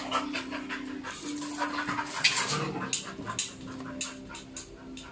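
A dog panting in quick, uneven breaths, over a faint steady hum.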